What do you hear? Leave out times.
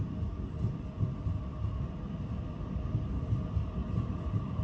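Sydney Trains double-deck electric suburban train moving along the platform: a steady low rumble from its wheels and running gear, with a faint steady hum above it.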